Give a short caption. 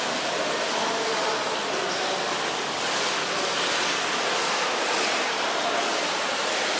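Small tiered fountain splashing steadily into its basin.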